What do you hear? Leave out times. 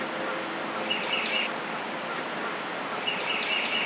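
Outdoor ambience.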